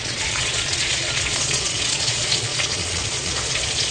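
Rohu fish steaks frying in hot oil over a high flame: a steady sizzle thick with small crackles and spatters.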